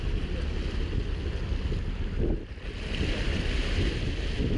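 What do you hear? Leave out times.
Wind buffeting the microphone on a boat at sea: a loud, irregular low rumble.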